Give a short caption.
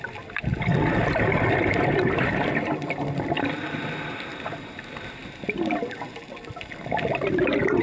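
A scuba diver breathing through a regulator underwater.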